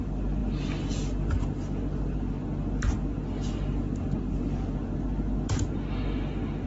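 Laptop keys or touchpad being clicked: a few scattered sharp clicks, three stand out, with softer brushing taps between, over a steady low background hum.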